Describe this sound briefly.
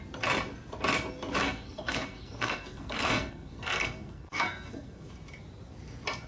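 Roller chain and sprocket on a small-engine scooter clicking and rattling as they are worked by hand.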